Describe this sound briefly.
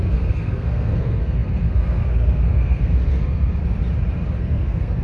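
Freight train of covered hopper cars rolling past: a steady, heavy low rumble of steel wheels on rail, with a couple of faint, brief high squeals.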